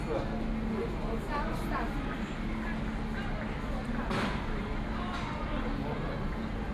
Löhrrondell, Children's day, Koblenz, Deutschland - Löhrrondell 10
Binaural recording of the square. Second day Tenth of several recordings to describe the square acoustically. You hear a sound installation on the floor and a 'Hau den Lukas'.
Koblenz, Germany, 20 May, 11:30